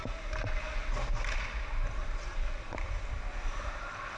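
Ice hockey play on an indoor rink: a few sharp clacks of sticks and puck on the ice, spaced out, over a steady low rumble.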